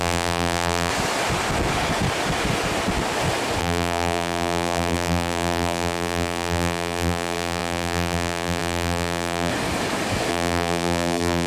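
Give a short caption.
Wind rushing over the microphone at an open carriage window of a moving passenger train, mixed with the steady running noise of the coaches on the rails.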